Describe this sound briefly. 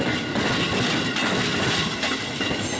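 JR 205 series electric commuter train passing close by, its wheels clattering and clacking over the rails with occasional high squeals.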